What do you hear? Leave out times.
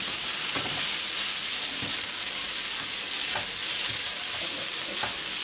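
Fried rice sizzling in a frying pan on a gas burner, stirred and turned with a wooden spatula that knocks and scrapes against the pan at irregular moments.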